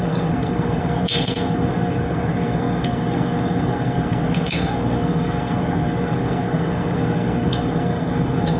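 Boiled crawfish being peeled and eaten by hand: a few sharp shell cracks and clicks, the loudest about a second in and another near five seconds, over a steady low hum.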